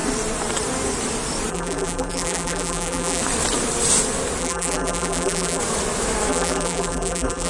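Honeybees buzzing on a brood frame lifted out of an open hive: a faint, steady hum of the worker bees crowding the comb.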